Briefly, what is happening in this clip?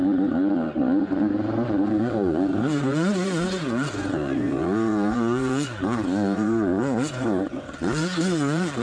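Yamaha YZ85 two-stroke dirt bike engine, heard from on the bike, revving up and down hard as the throttle is worked on a rough woods trail.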